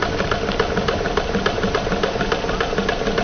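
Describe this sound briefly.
Low temperature differential Stirling engine running on the heat of a hot cup of tea, its crank and linkage clicking in a rapid, even ticking, with a faint steady hum underneath.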